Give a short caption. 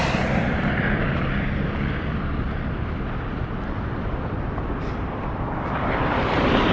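Cars passing on a wet, slushy road, their tyres hissing through the slush in three swells as each goes by.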